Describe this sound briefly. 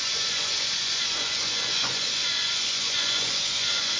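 K'nex helix ball lift running: its motor whirs steadily as it turns the plastic helix and gearing.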